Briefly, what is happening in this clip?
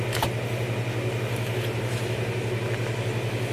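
A steady low hum.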